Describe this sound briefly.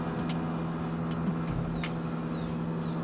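Boat motor running with a steady low hum of several held tones, slowly fading.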